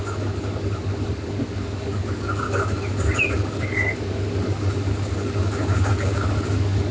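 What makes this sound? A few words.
coloured pencil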